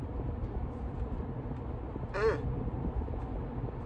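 Steady low rumble of a car cabin, with one brief wavering vocal sound from the man a little past halfway.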